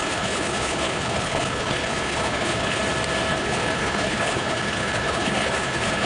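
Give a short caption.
Helicopter engine and rotor noise heard inside the cabin.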